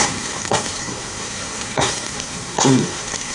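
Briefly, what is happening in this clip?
Four sharp, separate knocks at irregular spacing, with a brief low voice sound around the first and the last.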